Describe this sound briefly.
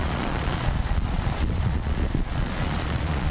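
Outdoor city construction-site ambience: a steady low rumble of traffic and machinery, with wind buffeting the microphone.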